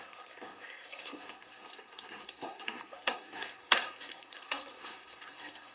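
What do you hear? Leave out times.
A wooden mathu (dal masher) pounds and churns cooked green gram in a metal pot, making wet squelching and sloshing sounds. Irregular sharp knocks come throughout.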